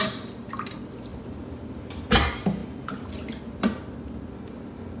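Water splashing and dripping as raw chicken pieces are handled and dropped back into a large pot of water: several separate splashes, the loudest about two and a half seconds in.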